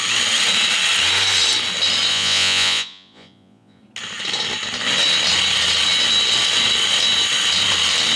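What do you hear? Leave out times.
Carbide milling burr spinning in a high-speed rotary tool, grinding cast aluminium around the oil galleries of a cylinder head. It runs in two passes with a steady whine.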